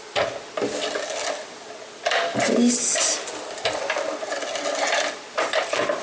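Two Scotch Advanced Tape Glider adhesive applicators being drawn along the edges of cardstock: short rasping whirs as each strip of adhesive tape is laid down, broken by sharp clicks and taps of the trigger and the applicator on the table.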